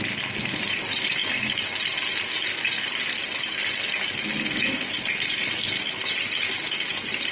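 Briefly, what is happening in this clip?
Marinade-coated squid pieces shallow-frying in hot oil on a flat tawa, a steady sizzle and crackle throughout. A few short, sharper scrapes and knocks come as a metal spoon turns the pieces in the pan.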